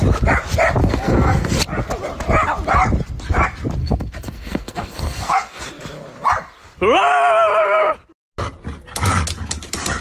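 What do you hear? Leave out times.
Dogs barking.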